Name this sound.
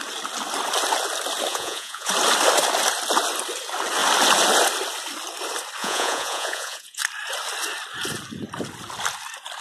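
river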